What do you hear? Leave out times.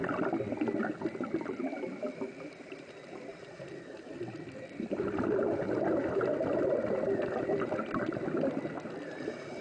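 Scuba diver's exhaled breath bubbling out of the regulator underwater.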